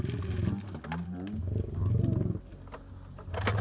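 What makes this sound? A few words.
lion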